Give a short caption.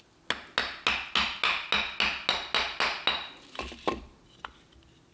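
A carving chisel being struck into dry oak.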